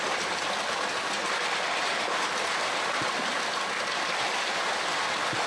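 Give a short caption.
Polar bear swimming in its pool.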